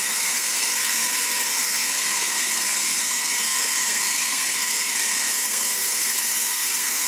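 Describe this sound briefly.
Sawmill band saw running and cutting mango wood: a loud, steady, high-pitched hiss that does not let up.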